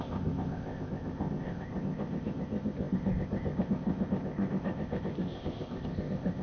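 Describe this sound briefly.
Steam locomotive working a train of coaches.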